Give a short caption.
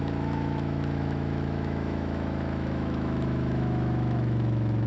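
Off-road wrecker's engine running hard under heavy load as it drags a loaded trailer up a slope in deep sand, its tires spinning and throwing sand.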